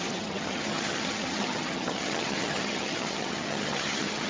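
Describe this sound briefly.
Wind blowing across the microphone over choppy open water, with the steady low drone of a motorboat engine underneath.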